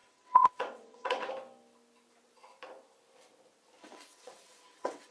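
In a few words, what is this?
wooden strip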